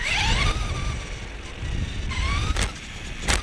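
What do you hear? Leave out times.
RC car's motor whining and climbing steeply in pitch each time it speeds up, several times over, with tyre rumble on the asphalt, picked up by a camera mounted on the car itself.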